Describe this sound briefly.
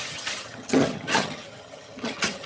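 Scattered rustles and scrapes of parts and tools being handled on a work surface.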